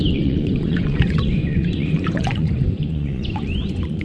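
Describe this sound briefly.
Kayak being paddled on still water: paddle strokes dripping and splashing, with small clicks and knocks.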